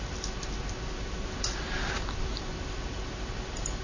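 A handful of faint, scattered computer keyboard and mouse clicks over near-silent room tone.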